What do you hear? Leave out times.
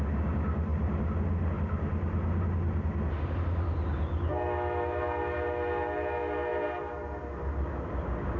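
Diesel locomotive rumbling steadily.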